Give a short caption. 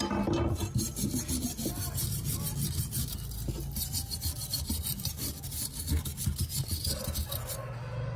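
Hand wire brush scrubbing surface rust off a steel knife blade in rapid back-and-forth strokes.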